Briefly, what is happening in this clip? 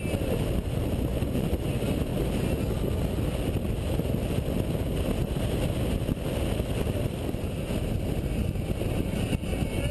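A touring motorcycle at steady highway speed: a constant low rumble of wind rushing over the handlebar-mounted microphone, mixed with the engine running.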